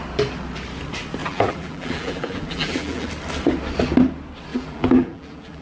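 Clear plastic wrap crinkling and rustling as hands fold it around a container and press it flat, with a few sharp knocks in the second half, the loudest a little after four seconds and about five seconds in.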